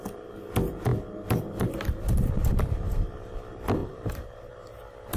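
Computer keyboard typing: a dozen or so irregular, sharp keystrokes, with a faint steady hum underneath.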